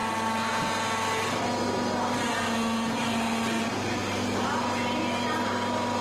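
Steady whirring hum of the electric drive motors of children's ride-on amusement excavators working their arms and buckets, with people's voices in the background.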